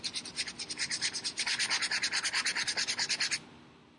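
Bristle brush scrubbing thinned oil paint onto stretched canvas in quick, even back-and-forth strokes, laying in a dark burnt-umber wash. The scrubbing stops about three and a half seconds in, and a single light tap follows shortly after.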